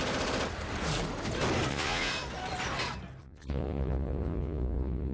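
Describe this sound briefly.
Battle sound: bursts of machine-gun and rifle fire with heavy booms.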